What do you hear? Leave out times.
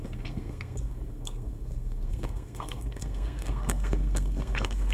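Close-miked chewing of chicken fajitas and cilantro rice: a continual run of wet mouth clicks and smacks, with a steady low hum underneath.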